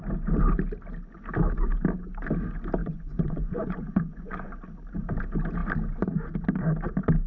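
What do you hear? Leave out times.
Water splashing and slapping against a paddleboard, with many irregular knocks and thuds.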